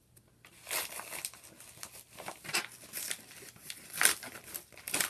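Package wrapping being handled and pulled open by hand: irregular crinkling and rustling, loudest about three and a half seconds in.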